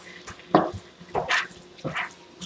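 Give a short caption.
Plastic spatula stirring ground beef and chopped green pepper in a frying pan: a handful of irregular wet scrapes and squishes.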